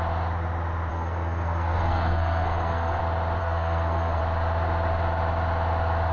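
Steady drone of a 1959 Cessna 150's Continental O-200 four-cylinder engine and propeller in level flight, heard inside the cabin at slightly reduced power, with a brief slight swell about one and a half seconds in.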